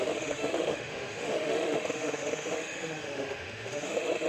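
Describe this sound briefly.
Brushless motors and 10-inch propellers of an FPV quadcopter whining, heard from on board, with the pitch rising and falling as the throttle changes.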